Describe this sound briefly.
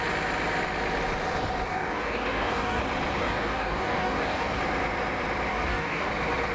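Cummins ISC 8.3-litre inline-six turbo diesel idling steadily and loudly, heard up close at the open engine compartment.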